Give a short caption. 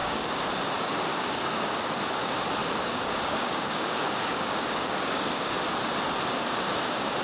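Vloman Kill waterfall.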